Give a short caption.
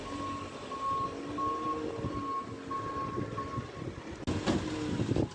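Manitou telehandler's diesel engine revving up and down as it works the loader bucket into the manure heap.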